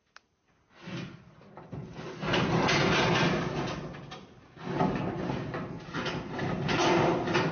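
A ribbed roofing panel scraping as it is slid across wooden rafters, in two long pushes, the first starting about half a second in and the second about four and a half seconds in, with a sharp loudest scrape near the end.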